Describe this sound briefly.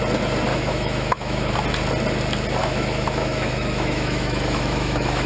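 Regon R1 firewood processor working through logs: a steady engine hum under wood cracking and splintering.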